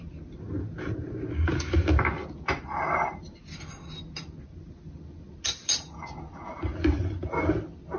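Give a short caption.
Knocks and clinks of a plastic electric kettle and a ceramic mug being handled on a kitchen counter while hot water is poured.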